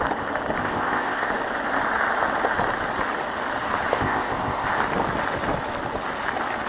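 Mountain bike tyres rolling over a gravel road, a steady rushing noise picked up by a camera on the moving bike, with some wind on the microphone.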